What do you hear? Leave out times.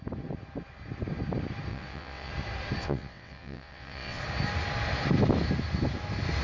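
Twin-engine jet airliner speeding along a wet runway.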